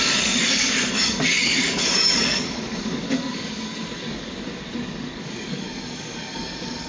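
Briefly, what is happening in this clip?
SBB double-deck electric train running slowly past, its wheels squealing in several high tones.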